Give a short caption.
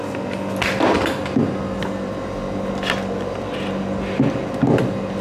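Hands turning marinated chicken pieces in dry flour in a stainless steel bowl to coat them: soft rubbing.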